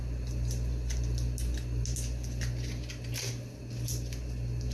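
Foil wrapper of a small butter portion crinkling and crackling in irregular clicks as it is peeled open by hand, over a steady low hum.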